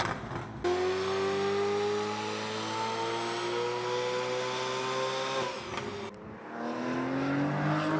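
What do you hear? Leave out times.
Ferrari F8 Tributo's twin-turbo V8 making a full-throttle pull on a chassis dyno.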